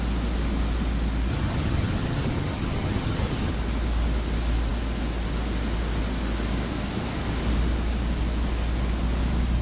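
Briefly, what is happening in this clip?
Pilot boat running at speed: a steady rush of water along the hull and wind noise, over a deep, unsteady rumble.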